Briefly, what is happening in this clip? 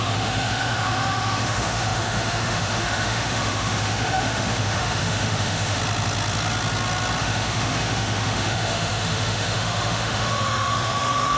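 Fiat 640 tractor's four-cylinder diesel engine running steadily under load, driving a wheat thresher. A wavering, high-pitched whine from the machinery sits over the engine drone.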